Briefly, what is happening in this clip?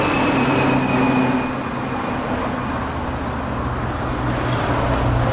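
Car driving at road speed, heard from inside the cabin through a dashcam.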